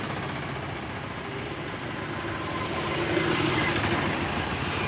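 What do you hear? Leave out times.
Road traffic on a town street, vehicles passing one after another in swells of tyre and engine noise.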